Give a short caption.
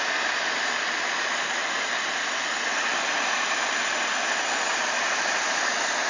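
Plasma cutter torch (Saber 70 CHP, set to 20 amps) cutting 5 mm aluminium plate with a loud, steady, harsh hiss of arc and air jet.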